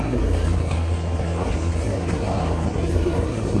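Steady low hum of a running air-conditioning unit, with faint voices in the background.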